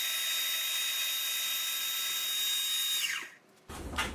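Milling machine spindle running with a steady high whine as a dovetail cutter mills a groove in pine. About three seconds in, the whine falls in pitch and dies away as the spindle winds down. A short scraping follows near the end.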